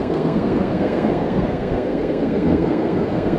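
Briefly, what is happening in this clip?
Sea surf washing in and breaking over shore rocks in a steady rush, with wind on the microphone.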